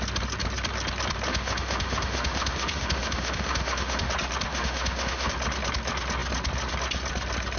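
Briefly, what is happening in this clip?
Antique hit-and-miss stationary gas engine running, a steady run of sharp clicks over a low hum.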